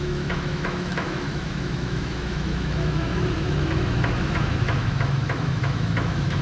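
Irregular light clicks and taps of hand tools and screws being handled, over a steady low hum.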